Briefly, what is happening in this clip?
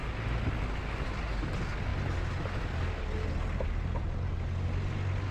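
Jeep driving up a rough off-road mountain track.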